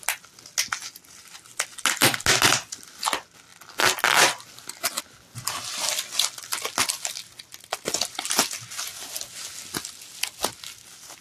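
Plastic packaging and bubble wrap being torn open and crinkled by hand: a few sharp rips in the first half, the loudest about three and a half seconds in, then softer, continuous crinkling.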